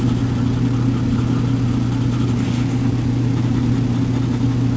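Black coloring pencil rubbing softly on drawing paper, shading in small circles for a second layer of color. Underneath, a steady low hum.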